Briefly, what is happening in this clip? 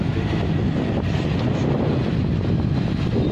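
Motorcycle engine running with wind buffeting the microphone as it rides along, a steady low noise.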